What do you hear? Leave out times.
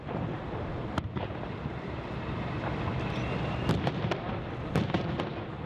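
Aerial fireworks shells bursting in an irregular string of sharp bangs and deeper booms, a dozen or more, over a dense rumbling background. A couple of faint whistles come from rising shells.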